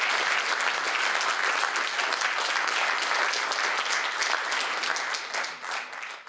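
Audience clapping in sustained applause, dense and steady, then fading out over the last second or so.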